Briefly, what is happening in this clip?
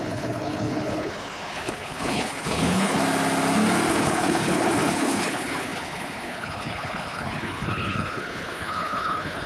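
Caterpillar 140H motor grader's diesel engine running, its pitch rising and falling several times as the revs change.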